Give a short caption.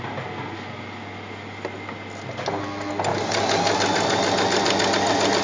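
Domestic electric sewing machine stitching a zipper in with a zipper foot.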